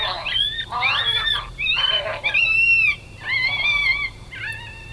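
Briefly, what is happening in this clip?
Coyotes howling and yipping: many high, wavering calls that rise and fall and overlap in quick runs with short breaks, heard at a distance.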